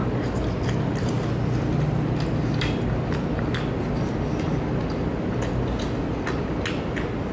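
Close-up eating sounds: a person chewing seafood, with scattered small clicks and crackles, more of them near the end as a lobster tail's shell is handled and pulled apart.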